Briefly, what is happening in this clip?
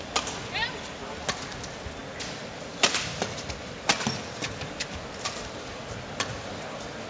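Badminton rally.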